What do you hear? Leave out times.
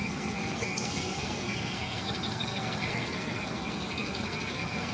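Outdoor ambience: birds chirping intermittently over a steady low rumble of background noise and a constant thin high-pitched hum.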